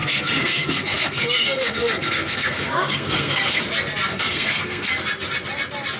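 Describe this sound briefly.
Rapid, repeated scraping and rubbing on cast-iron griddles, a cloth working over the hot pan as a cooked chapti pitha is lifted off and the griddle wiped.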